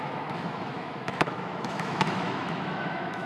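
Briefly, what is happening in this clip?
Volleyballs being struck and bouncing on a hard gym court.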